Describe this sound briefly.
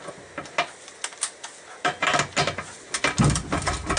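Ratchet clicking as it is worked back and forth to tighten a press tool, drawing a new swingarm bearing into the aluminium swingarm pivot of a Suzuki Hayabusa.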